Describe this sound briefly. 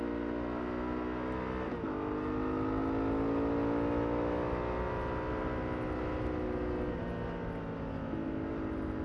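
BMW F 900 XR's parallel-twin engine through its stock exhaust, heard onboard at road speed. The engine note rises and falls with the throttle, dipping and climbing again a few times, over a steady rush of wind on the microphone.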